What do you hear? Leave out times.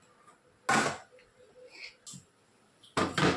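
Steel kitchenware clattering.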